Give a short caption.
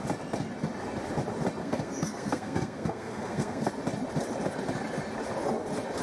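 Passenger coaches of an express train rolling past close by: a steady loud rumble with the wheels' rapid clickety-clack over the rail joints.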